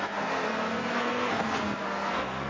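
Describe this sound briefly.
1948 Willys Jeep's four-cylinder engine running as the Jeep drives a dirt trail.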